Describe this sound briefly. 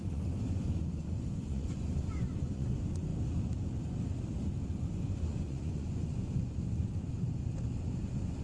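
Airbus A380 cabin noise during takeoff: a steady, loud, low rumble of the engines at takeoff thrust, heard from inside the cabin over the wing.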